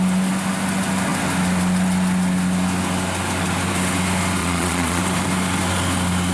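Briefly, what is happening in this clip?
Kubota DC-70 combine harvester's diesel engine running steadily under load as it cuts and threshes rice.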